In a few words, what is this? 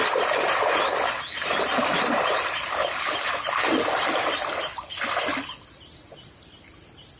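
outdoor ambience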